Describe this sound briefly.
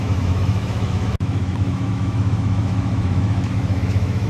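John Deere tractor's engine running steadily under load, heard from inside the cab, as it pulls a chopper through tall sorghum.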